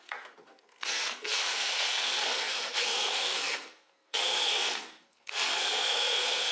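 Electric drill with a 16 mm flat wood bit boring into a wooden door frame, run in three bursts. The motor whine rises to speed at the start of each burst, and the last burst, from about halfway on, is the longest.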